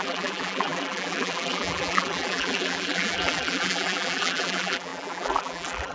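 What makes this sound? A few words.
river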